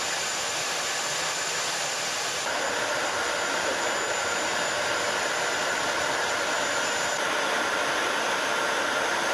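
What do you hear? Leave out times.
Tu-160 bomber jet noise, first a steady hissing roar inside the cockpit in flight with a thin high whistle, changing abruptly at each cut.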